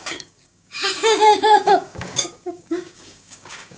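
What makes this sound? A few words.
laughter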